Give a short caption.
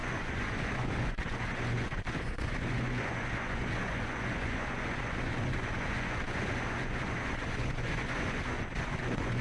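Loud, continuous wind rush buffeting the onboard FPV camera's microphone on a Flyzone Calypso electric RC glider in flight, with the steady low hum of its electric motor and propeller underneath.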